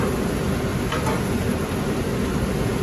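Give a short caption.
Wooden spoon tapping and scraping a few times against a sauté pan of garlic and shallots sweating in butter.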